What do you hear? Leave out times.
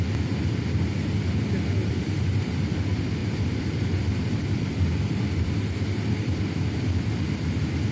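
Steady low rumble of a Boeing 787-8's engines and rushing air, heard inside the passenger cabin as the jet descends on approach.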